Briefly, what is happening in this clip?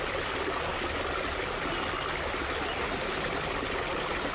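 Small stone-lined brook running steadily over stones and low drops.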